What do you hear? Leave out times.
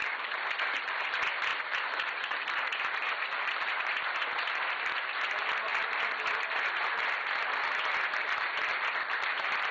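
A large audience clapping steadily in a standing ovation, many hands at once with no break.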